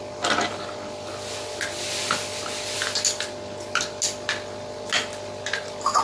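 Scattered light clicks and taps of small plastic toy cups and spoons being handled, about eight at irregular intervals, over a faint steady hum.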